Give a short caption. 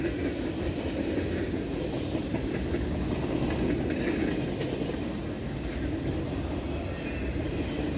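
Norfolk Southern mixed freight train rolling past at trackside, its intermodal well cars, boxcars and autoracks running by as a steady rumble of steel wheels on rail, with repeated clicks as the wheels cross rail joints.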